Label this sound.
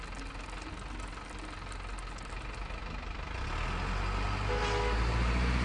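RC truck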